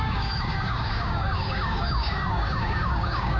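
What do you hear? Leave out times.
Police siren in fast yelp mode.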